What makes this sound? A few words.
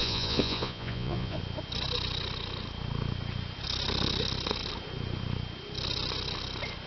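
cat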